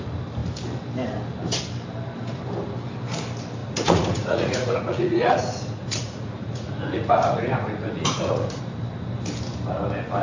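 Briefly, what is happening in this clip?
Mahjong tiles clicking and clacking irregularly as players draw and discard them on the table, with a few sharp louder clacks. Voices murmur in between.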